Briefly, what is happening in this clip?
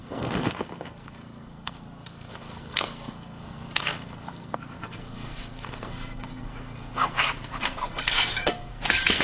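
Boots crunching through dry leaf litter and sticks cracking and snapping.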